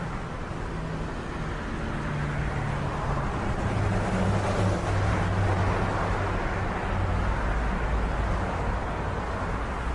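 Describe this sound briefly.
Busy highway traffic: a continuous, steady wash of engine and tyre noise from many vehicles, with a low rumble underneath and slow swells as traffic passes.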